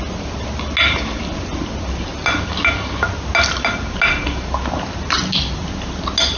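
A spoon clinking and scraping against a bowl while scooping food: about ten light, short clinks spread over several seconds.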